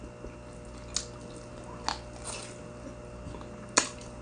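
Mouth sounds of someone eating: quiet chewing broken by a few short, sharp wet smacks and clicks, the loudest about three and a half seconds in.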